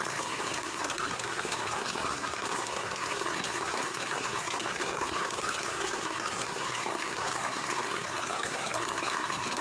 Soundscapes > Nature
Snow melt streamlet entering beaver pond, Beaver Flats Recreation Area, west of Bragg Creek Alberta. April 4, 2025. 1150 MDT.
Recorded April 4, 2025 1150 MDT at Beaver Flats Ponds west of Bragg Creek Alberta. Small snow melt trickle entering beaver pond. 15° C, sunny, low winds. Recorded with Rode NTG5 supercardoid shotgun microphone in Movo blimp on pole, deadcat wind protection. Mono. Low cut 100 Hz, normalization, content cuts, and fades in/out in Izotope RX10. Thankyou!
gurgle, stream, brook, babbling, trickle